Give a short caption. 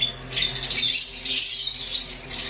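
Caged lovebirds chirping.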